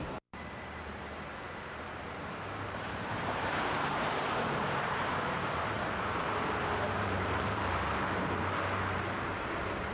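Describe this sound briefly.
City street traffic: cars passing by.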